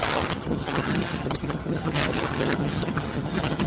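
Handheld camcorder microphone being jostled and carried quickly, with wind buffeting it: a rough, continuous rustle and rumble broken by many small knocks.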